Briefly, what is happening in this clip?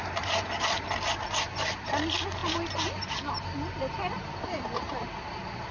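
Ice being shaved by hand with a scraper for a minuta.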